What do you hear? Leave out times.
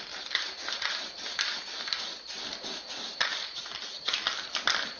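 Aerosol spray-paint can spraying black paint: a steady hiss with a faint high whistle, and many small clicks throughout.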